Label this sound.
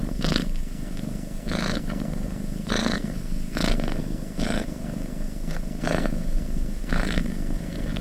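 cat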